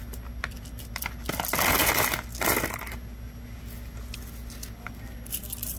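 Small clear plastic bag crinkling as beads are put back into it, with light clicks of glass and metal beads knocking together. The crinkling is loudest twice, about two seconds in and just under three seconds in.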